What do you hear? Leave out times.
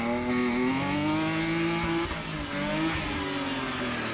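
BMW E46's swapped-in M54B25 2.5-litre straight-six idling.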